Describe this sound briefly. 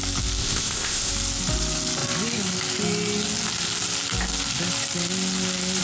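Sliced onions, sausage and mushrooms sizzling as they fry in a nonstick frying pan, being stirred with chopsticks.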